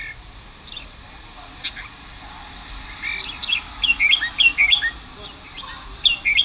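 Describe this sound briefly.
Caged red-whiskered bulbuls singing in repeated bursts of quick, high chirping notes, with pauses between the phrases.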